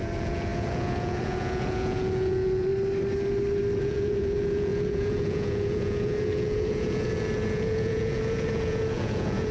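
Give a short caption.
Kawasaki Ninja ZX-6R's inline-four engine under way, heard from on the bike.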